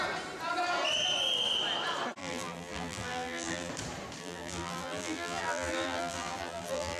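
Youth basketball game in a gym: a basketball bouncing on the hardwood court amid indistinct voices of players and spectators. About a second in, a steady whistle blast lasting just over a second, typical of a referee's whistle.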